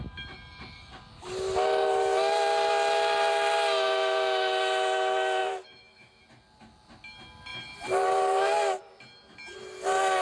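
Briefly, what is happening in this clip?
Steam whistle of 2-8-0 Consolidation locomotive No. 93 blowing four blasts, long, long, short, long: the grade-crossing signal.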